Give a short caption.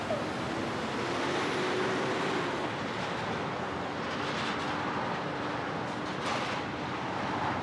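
Truck-stop traffic: tractor-trailer diesel engines and passing cars make a steady road noise.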